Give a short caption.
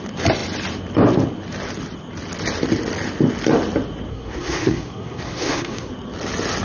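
Plastic wrapping and a cardboard box crinkling and rustling as they are handled by hand during unboxing, with a few sharper knocks.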